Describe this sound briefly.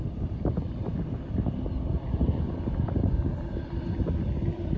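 Wind buffeting the microphone in gusts. Under it is the faint steady hum of an Airbus A330 airliner's jet engines at low power as it moves along the runway.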